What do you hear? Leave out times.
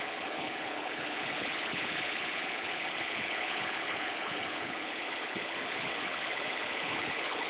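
John Deere 4020 tractor's six-cylinder engine idling steadily, with a few short clicks.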